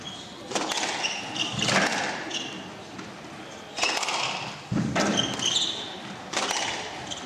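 Squash rally: the ball is struck by rackets and hits the court walls in sharp thuds about every second, with short squeaks of shoes on the wooden court floor between the shots.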